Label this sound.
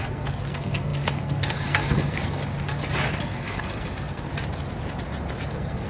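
calf hooves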